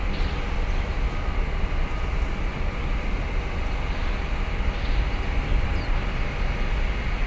ambiance at the freight train terminal, sounds from the nearby thermo-electrical power station.
(Sony PCM-D50, DPA4060)